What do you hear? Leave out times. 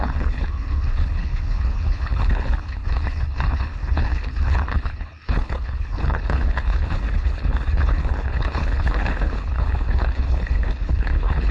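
YT Industries Capra AL enduro mountain bike ridden fast downhill: heavy wind buffeting on the bike-mounted action camera's microphone over tyre rumble and the rattle and clatter of the bike on rough ground.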